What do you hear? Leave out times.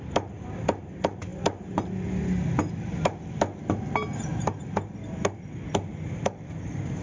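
A meat cleaver chopping raw chicken on a wooden stump chopping block.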